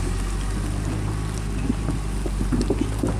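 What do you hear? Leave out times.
Rock-crawling Jeep's engine running steadily at low revs as it creeps over boulders.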